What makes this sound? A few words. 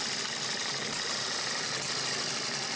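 model engine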